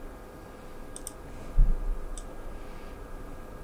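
A few faint computer mouse clicks, two in quick succession just past a second in and another a little later, with a soft low thump between them.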